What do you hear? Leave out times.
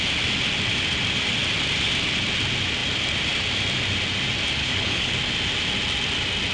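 Piper Cherokee cabin noise picked up inside a headset ear cup: the engine and propeller drone steadily under a hiss of airflow.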